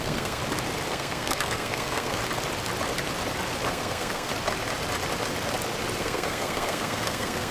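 A steady hiss with faint scattered ticks through it.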